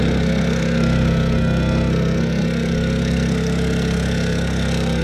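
Honda EU2200i inverter generator's single-cylinder four-stroke engine, converted to run on propane, running steadily with eco throttle off under a heavy load of about 1,700 to 1,800 watts.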